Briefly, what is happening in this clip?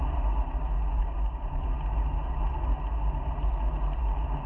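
Steady, dull rumble of wind buffeting a bicycle-mounted GoPro camera while riding, with road noise from the bike underneath.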